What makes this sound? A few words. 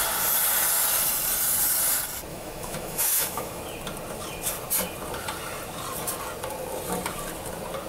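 stirring spoon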